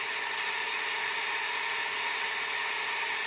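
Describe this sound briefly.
Flow bench running, drawing air through a ported Studebaker cylinder head: a steady rushing hiss with a constant hum.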